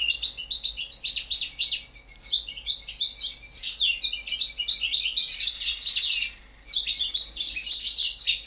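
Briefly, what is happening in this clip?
A small bird chirping and twittering in quick, dense runs, loud and close to the microphone.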